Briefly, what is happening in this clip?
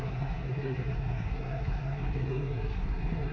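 New Holland tractor's diesel engine running steadily at working speed during tillage, with a steady whine over a low hum.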